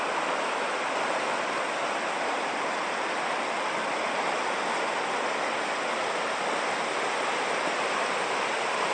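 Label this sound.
stream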